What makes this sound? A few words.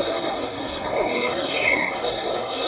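television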